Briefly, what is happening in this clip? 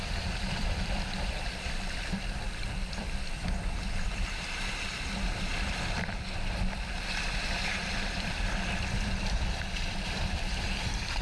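Seawater rushing and washing over shore rocks in a steady wash.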